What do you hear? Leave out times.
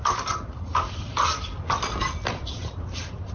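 Steel fencing swords clashing.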